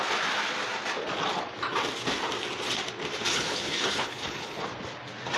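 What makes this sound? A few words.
powder pouring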